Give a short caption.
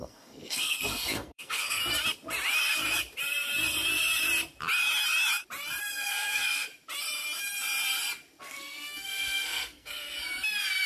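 Pig squealing loudly over and over.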